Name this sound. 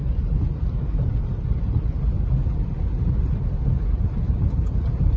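rumble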